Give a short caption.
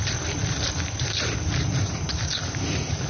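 Footsteps pushing through marsh vegetation.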